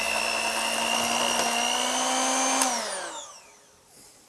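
Handheld electric mixer beating cake batter, a steady motor whine that creeps slightly up in pitch. About two and a half seconds in it is switched off and winds down, its pitch gliding downward as it stops.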